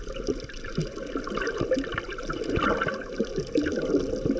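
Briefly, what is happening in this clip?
Sea water moving around a camera held just below the surface in shallow water: a muffled, continuous wash scattered with many small clicks and pops.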